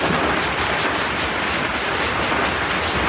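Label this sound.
paintbrush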